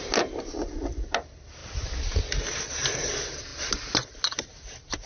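Scattered sharp clicks and light metallic clinks from hands handling tools and engine parts while removing an ignition coil pack, the loudest about half a second in and a close pair about four seconds in.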